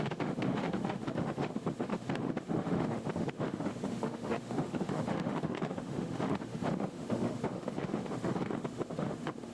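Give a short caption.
Wind buffeting the microphone aboard a speeding motorboat, with the rush of water from the boat's wake.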